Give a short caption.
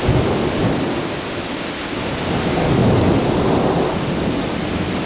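Thunderstorm.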